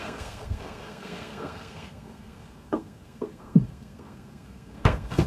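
A few light clicks and knocks, then a couple of louder knocks near the end, from handling parts at a camper's fuse panel under the bed.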